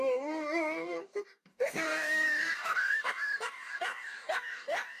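A person laughing: a drawn-out, wavering laugh, then a louder burst of laughter that breaks into a run of short 'ha' pulses, about two or three a second.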